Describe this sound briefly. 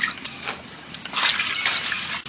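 Water sloshing, trickling and dripping as leafy greens are swished by hand in a basin of water and lifted out.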